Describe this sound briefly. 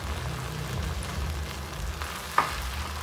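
Chilli sauce with capsicum and other vegetables sizzling in a pan as it is stirred.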